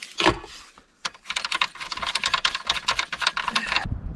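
A single click, then a quick run of small sharp clicks, about eight a second. This is a tool working a cable's terminal bolt loose to disconnect it from a solar charge controller.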